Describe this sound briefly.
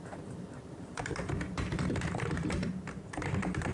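Two-handed typing on a mechanical keyboard.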